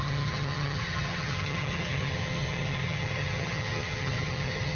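Rock-crawling trial buggy's engine running at low, steady revs as the buggy creeps over large rocks.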